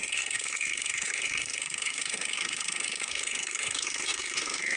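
Miniature toy tractor running as it drives off: a steady, rapid engine-like chatter, thin and high in pitch.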